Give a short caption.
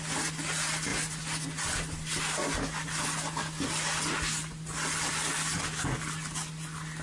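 Tissue paper rustling and crinkling as hands unwrap it, in soft scattered rustles with a few light knocks.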